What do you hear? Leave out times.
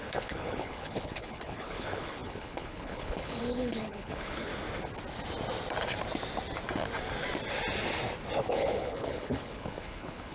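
Footsteps on a dirt forest trail, with scattered short clicks, over a steady high-pitched insect chorus.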